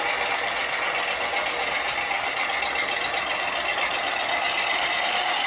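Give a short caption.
Mack M125 10-ton truck's LeRoi V8 gasoline engine running steadily, swelling slightly in level now and then.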